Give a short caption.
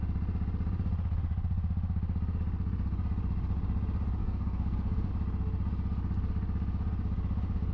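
Yamaha Ténéré motorcycle engine idling steadily, just after being jump-started from a flat battery with a portable jump starter.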